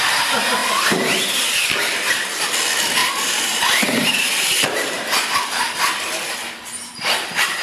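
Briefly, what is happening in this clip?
Electric RC monster truck motor whining, its pitch rising and falling over and over as the truck speeds up and slows down, with tyres scrabbling on concrete and a few sharp thumps.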